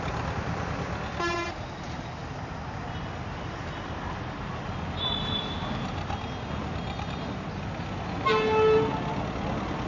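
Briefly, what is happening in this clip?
Farm tractor's engine running steadily as it drives through tall weeds.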